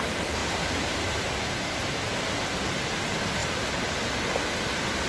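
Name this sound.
waterfall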